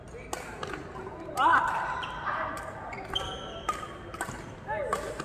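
A badminton rally: a string of sharp racket hits on the shuttlecock, irregularly spaced, with short squeaks of court shoes on the mat, and voices in the background.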